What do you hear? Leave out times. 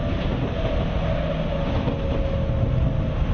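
Tokyu 9000 series electric train running, its early Hitachi GTO-VVVF inverter and traction motors whining in several tones that fall slowly in pitch over a steady rumble of wheels on rail.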